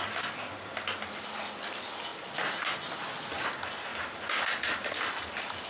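Simpex 3600 tripod being handled: a few light clicks and taps from its metal legs and plastic fittings, scattered over several seconds, over a faint steady high hiss.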